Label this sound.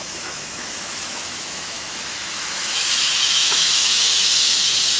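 steam locomotive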